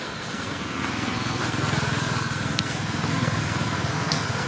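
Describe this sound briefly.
A motor vehicle running on the road.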